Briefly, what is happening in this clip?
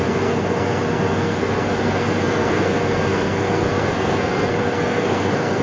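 John Deere 7800 tractor's six-cylinder turbo-diesel engine running at steady revs, heard from inside the cab: a constant drone with a steady whine over it.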